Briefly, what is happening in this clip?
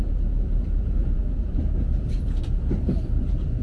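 Tram running along its track, heard from inside the passenger car: a steady low rumble of wheels on rails with a few sharp clicks.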